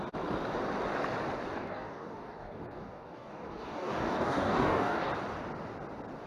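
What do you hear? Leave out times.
Sea waves breaking and washing over shoreline rocks.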